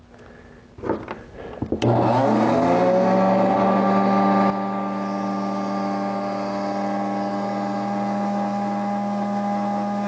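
A few faint clicks of handling, then a Livingart electric rotary carver is switched on about one and a half seconds in. Its whine rises in pitch for a moment as it spins up, then holds steady, dropping a little in level near the halfway point.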